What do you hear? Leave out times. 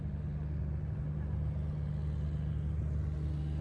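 Speedboat's outboard engine running steadily under way, a low, even drone with the rush of wind and water over it.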